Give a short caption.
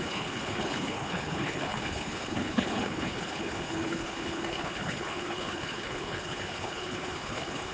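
Merseyrail electric multiple unit running at the station: a steady rumble with faint motor tones that shift in pitch.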